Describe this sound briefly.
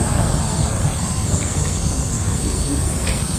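Summer cicadas droning as a steady high-pitched hiss, over a low rumble.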